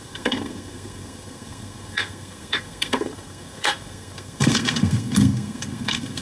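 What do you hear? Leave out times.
BSR automatic record changer clicking and clunking through its change cycle as the tonearm lifts off and swings back to its rest.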